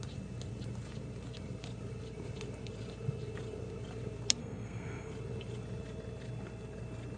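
Newborn kittens suckling at their mother: soft, scattered wet clicking and smacking mouth sounds over a steady low hum, with one sharp click about halfway through.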